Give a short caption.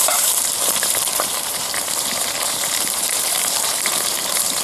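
Onions and spice pastes frying in mustard oil in a metal karahi, sizzling, with a steel spatula clicking and scraping against the pan as it stirs.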